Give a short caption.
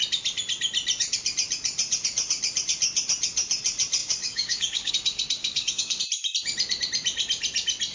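Lovebird chattering in long, unbroken, rapid high-pitched trills, the drawn-out 'ngekek' call used as a lure to set other lovebirds calling.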